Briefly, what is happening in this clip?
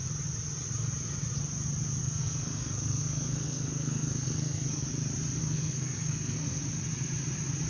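Steady outdoor background: a continuous low motor hum like passing road traffic, with a constant high-pitched drone above it.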